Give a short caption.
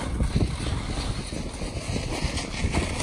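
Strong wind buffeting the phone's microphone: a loud, gusting rumble.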